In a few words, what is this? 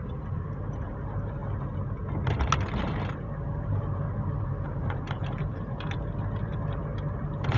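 car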